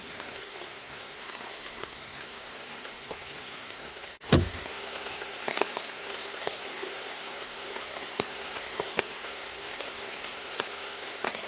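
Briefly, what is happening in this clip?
Steady rain falling, an even hiss with many sharp taps of single drops.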